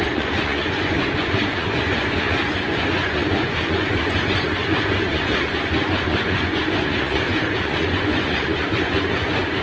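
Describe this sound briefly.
Loaded open freight wagons of a goods train rolling past, their wheels making a steady rumble and clatter on the rails.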